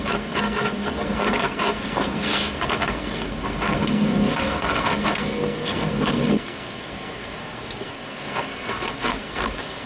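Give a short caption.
Small hand gouge cutting into a wooden woodcut block: a series of short scratchy scraping strokes as the blade pares away wood.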